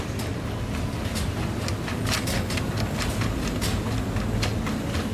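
Wire shopping cart being pushed across a supermarket floor: a steady low rumble from the wheels, with frequent clicks and rattles from the basket, thickest in the middle.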